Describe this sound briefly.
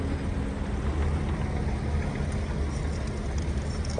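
Diesel engine of a heavy earthmoving machine running continuously, its pitch rising and falling a few times as the load changes.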